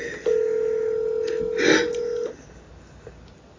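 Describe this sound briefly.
Phone ringback tone through a smartphone's speakerphone.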